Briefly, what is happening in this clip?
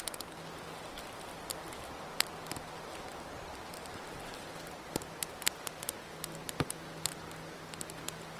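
Small kindling fire of dry twigs crackling, with scattered sharp snaps and the rustle of sticks being laid on by hand, over a steady hiss of running creek water.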